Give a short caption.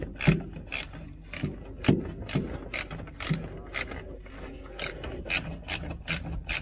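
Hand ratchet wrench working a bolt.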